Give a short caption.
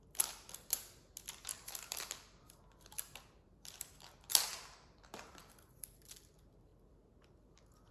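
Plastic wrapping on a Mini Brands toy capsule being torn and crinkled with the teeth.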